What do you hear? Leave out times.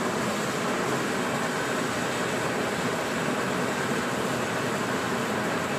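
Inside a car driving on a rain-soaked highway.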